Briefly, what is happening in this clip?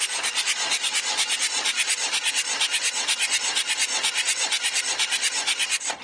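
Mahindra CJ500D's four-cylinder B275 diesel engine being cranked over by its starter motor for a compression test.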